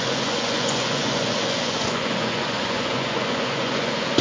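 Steady hiss with a low hum, and one short knock near the end.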